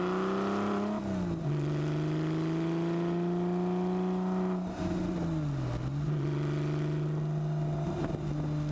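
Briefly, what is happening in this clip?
Porsche 996 flat-six engine with a muffler bypass exhaust, loud, accelerating through the gears.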